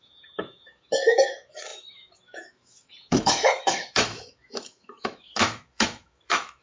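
A woman coughing in a rapid run of short, sharp coughs, about two a second, starting about three seconds in, while she has food in her mouth. A few softer throat noises come before them.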